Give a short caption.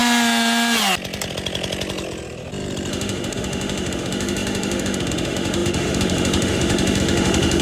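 Gas-powered Stihl chainsaw running loud and rough.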